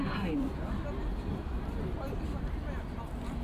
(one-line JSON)
{"title": "cologne, neumarkt, strassenbahnhaltestelle", "date": "2009-01-21 15:50:00", "description": "strassenbahnhaltestelle am frühen abend, feierabendverkehr, durchsagen, schritte, konversationen im vorübergehen\nsoundmap nrw: social ambiences/ listen to the people - in & outdoor nearfield recordings", "latitude": "50.94", "longitude": "6.95", "altitude": "56", "timezone": "Europe/Berlin"}